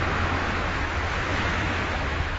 Bridlington, Park and Ride, Bridlington, UK - south prom bridlington ... falling tide ...
south prom bridlington ... falling tide ... xlr sass on tripod to zoom h5 ... long time since have been able to record th ewaves ...